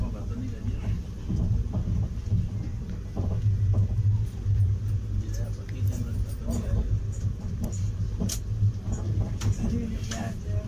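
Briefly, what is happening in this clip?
Passenger train moving slowly past a train on the next track.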